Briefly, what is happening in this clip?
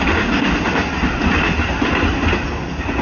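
Kintetsu Ise-Shima Liner express train pulling out of the station: its traction motors whine steadily higher in pitch as it gathers speed, and its wheels clack over the rail joints.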